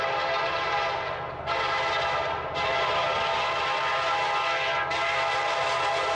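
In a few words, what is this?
train horn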